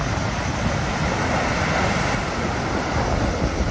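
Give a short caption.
Sea surf breaking on a sandy beach and rocks, a steady roar that swells and falls with each wave, with wind buffeting the microphone.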